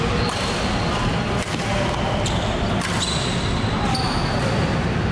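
Badminton rally in a large sports hall: sharp racket hits on the shuttlecock mixed with high squeaks of court shoes on the floor, echoing in the hall.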